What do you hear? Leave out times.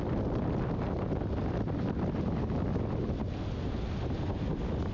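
Steady wind buffeting the microphone of a camera on a moving motorcycle, over a low road rumble.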